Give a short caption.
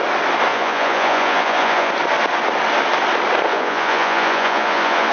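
Steady rushing noise of the car ferry Kuniga under way at sea, a mix of wind and water noise with the ship's running rumble.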